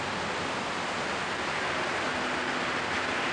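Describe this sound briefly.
Ocean surf washing onto a sandy beach.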